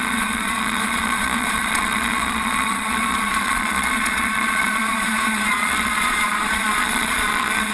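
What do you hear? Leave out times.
Enforcer crackerbox RC boat running at speed, heard from on board: a steady motor note that wavers slightly in pitch, over the rush of water and spray against the hull.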